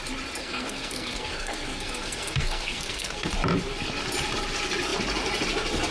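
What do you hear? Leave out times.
Liquid running steadily into a container, like a tap filling a bucket, with a few scattered knocks.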